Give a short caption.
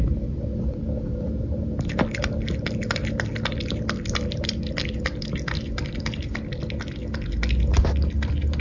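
SOOFPET stainless-steel cat water fountain running, its pump giving a faint steady hum under the trickle of its spout stream.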